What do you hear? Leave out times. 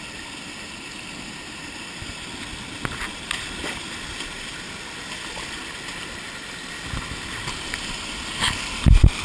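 A shallow woodland stream trickling faintly.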